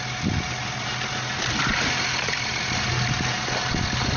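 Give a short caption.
Farm tractor engine running steadily while driving a big square baler.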